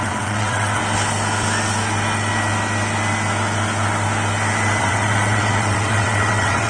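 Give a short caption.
1985 Okuma MC-4VA CNC vertical machining center running under power, a steady machine hum with a strong low drone.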